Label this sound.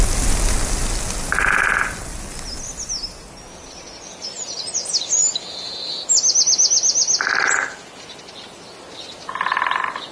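frog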